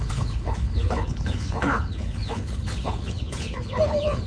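Chickens clucking: short calls scattered throughout, with a longer call about four seconds in, over a low steady rumble.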